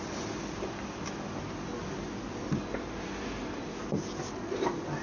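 Steady background noise of a bar room, broken by a few short knocks about two and a half, three and a half and four and a half seconds in.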